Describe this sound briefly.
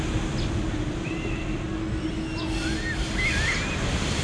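Two-section 2ES4K electric locomotive running light past, its steady rumble blended with surf and wind on the microphone.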